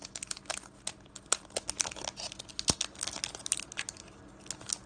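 Foil wrapper of a Pokémon TCG booster pack crinkling in the fingers as it is pulled and picked at to tear it open, a stubborn pack that won't open easily. It comes as many sharp, irregular crackles, with a brief lull a little past two-thirds of the way through.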